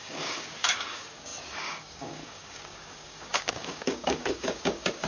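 Hands folding thin yufka dough over a yogurt filling and patting it down on a floured wooden board: soft rustling with one sharp tap about half a second in, then a quick even run of taps, about four or five a second, from about three and a half seconds in.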